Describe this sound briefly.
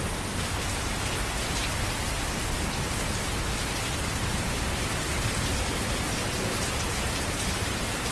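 Steady rain falling in a thunderstorm, with distant thunder rumbling low under it.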